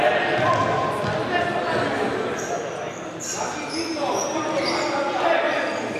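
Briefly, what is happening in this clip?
Indoor futsal play on a wooden sports-hall floor: the ball being kicked and bouncing, short high squeaks of shoes on the court, and players calling out, all echoing in the large hall.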